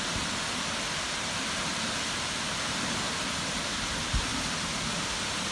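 Steady hiss of a tall waterfall, thin strands of water falling down a rock face into a plunge pool. A brief low thump about four seconds in.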